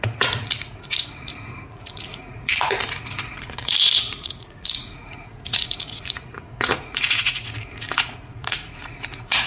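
Small clear plastic candy container of candy-coated chocolates being handled and opened: a string of irregular plastic clicks, scrapes and rustles, the loudest about a third of the way in and again near the end.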